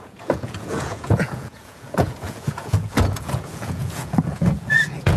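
Knocks, bumps and rustling as two men climb into a Reliant Kitten and settle into its seats, with repeated short clicks and thuds.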